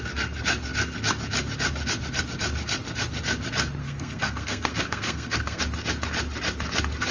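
Raw green mango, peel on, being grated on the coarse side of a stainless steel grater: quick, regular rasping strokes, several a second, with a brief break about four seconds in.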